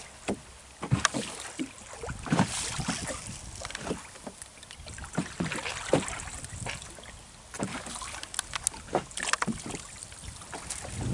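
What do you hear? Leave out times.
Irregular knocks and clatter in a small open fishing boat at sea as a caught fish and handline gear are handled against the hull.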